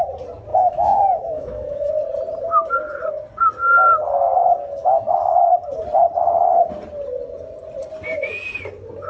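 Caged spotted doves cooing over and over, several coos overlapping. The two birds are a 'còi' (clear, whistle-like) voice and a 'thổ' (deep) voice, the two coo styles prized by Vietnamese dove keepers.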